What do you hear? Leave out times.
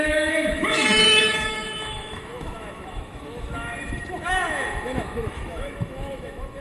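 Kickboxing arena sound.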